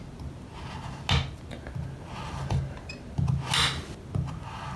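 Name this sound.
knife chopping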